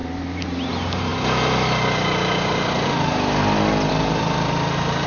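A motor vehicle's engine running as it passes along the road, swelling about a second in and easing off near the end.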